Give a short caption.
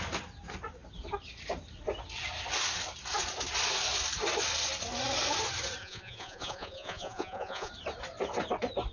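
Chickens clucking and chicks peeping in quick, overlapping calls.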